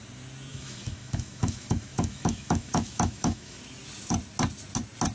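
Hammer tapping a small nail into a wooden beehive frame: quick light strokes about four a second that start about a second in and grow louder, stop briefly, then start again near the end.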